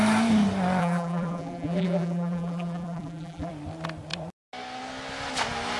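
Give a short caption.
Rally car engines at full speed on a special stage. A first-generation Renault Clio rally car passes.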